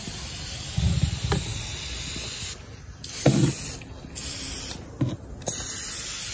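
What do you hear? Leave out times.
Tire-foam cleaner sprayed from a can over the engine bay, a hissing spray in repeated bursts broken by short pauses.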